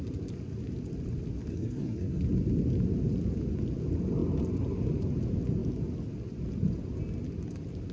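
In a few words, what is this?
thunder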